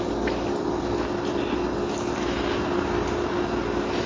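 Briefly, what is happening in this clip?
Eating a plate of noodles.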